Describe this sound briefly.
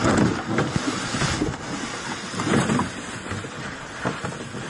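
A fishing sled sliding and scraping over snow.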